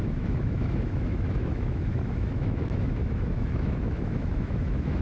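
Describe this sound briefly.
Steady running noise of a vehicle on the move, with wind buffeting the microphone.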